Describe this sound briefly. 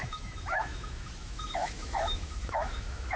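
Hare-hunting hounds giving tongue on a hare's scent.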